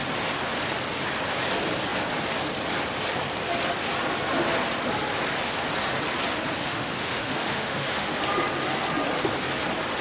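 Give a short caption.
Steady rush of water running and splashing, as from a shaking table (gravity concentrator) running with wash water.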